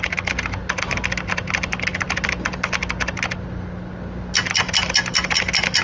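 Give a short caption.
Rapid typing on a computer keyboard.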